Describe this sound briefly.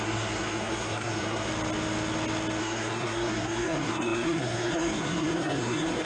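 New Holland TN70 tractor's diesel engine running steadily under load while driving a drum mower through standing hay. It makes a constant hum with one strong, steady tone.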